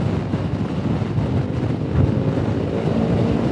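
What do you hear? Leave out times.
Honda Forza 125 scooter's single-cylinder engine running under way, mixed with heavy wind rush on the microphone.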